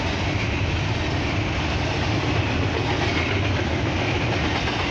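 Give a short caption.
Double-stack intermodal freight train rolling past.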